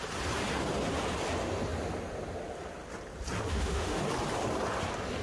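Small sea waves breaking and washing up a shingle beach, two swells of surf a few seconds apart, with wind rumbling on the microphone.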